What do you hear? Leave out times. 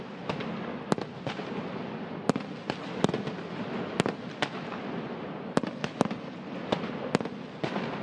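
Aerial fireworks display.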